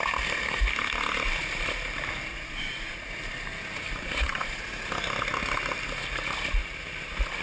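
A few dull, deep bumps as people shift their weight about in a small aluminium boat, over a faint steady hiss of water and wind. The loudest bump comes about half a second in.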